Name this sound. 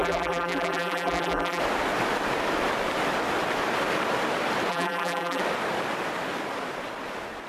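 river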